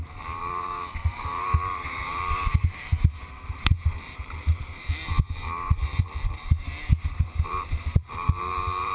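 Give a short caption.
Small youth dirt bike engine heard from the rider's helmet, its pitch rising and falling again and again as the throttle opens and closes. Wind rumbles on the microphone, and frequent short thuds come from bumps in the track.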